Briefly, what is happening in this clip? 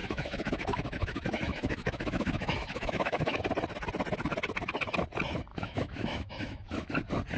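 Bow drill for friction fire: a wooden spindle grinds in the notch of a wooden fireboard as the bow is sawed back and forth, in a fast, even scraping rhythm.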